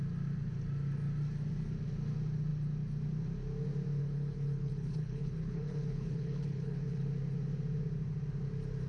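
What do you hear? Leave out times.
Polaris RZR XP 1000 side-by-side's twin-cylinder engine running steadily while driving off-road, its note wavering up and down a little.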